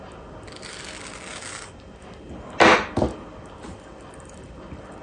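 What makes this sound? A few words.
knife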